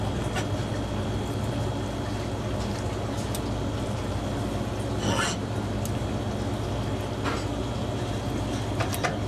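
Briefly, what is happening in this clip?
Steady mechanical hum with a thin high whine, over scattered light clicks and taps of a kitchen knife against a plastic cutting board while a pufferfish is gutted.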